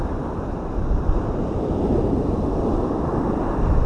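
Wind blowing across the microphone as a steady low rumble, over the wash of waves breaking on the beach.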